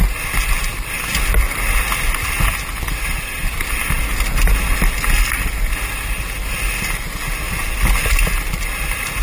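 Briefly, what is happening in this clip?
Mountain bike riding fast down dirt singletrack. A steady low rumble of wind and tyre noise runs through it, with irregular sharp clunks and rattles from the bike as it hits bumps and roots.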